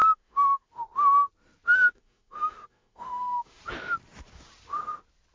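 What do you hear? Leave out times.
A person whistling a long string of short, separate notes at roughly the same middle pitch, some bending slightly up or down, with uneven pauses between them and a little breath noise on each note.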